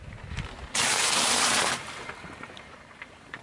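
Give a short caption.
Car tyre rolling over and crushing objects on asphalt.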